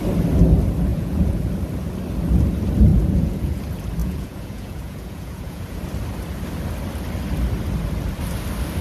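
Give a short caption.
Steady rain falling on puddled pavement and grass.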